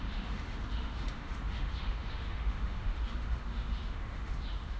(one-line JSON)
{"title": "Alt-Treptow, Berlin, Germany - under tree crown", "date": "2013-05-26 15:13:00", "description": "under tree crown ambiance with rain drops, leaves, birds, traffic ...", "latitude": "52.49", "longitude": "13.46", "altitude": "34", "timezone": "Europe/Berlin"}